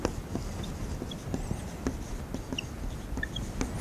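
Dry-erase marker writing on a whiteboard: faint, short taps and strokes of the tip against the board.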